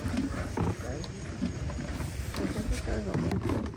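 Talking voices, with a couple of sharp knocks near the end as plastic basins, a colander and a bucket are handled.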